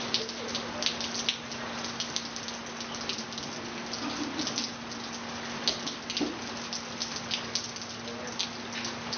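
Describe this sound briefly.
Steady rain falling on a swimming pool's surface and wet patio tiles: a dense, even spatter of drops, over a steady low hum.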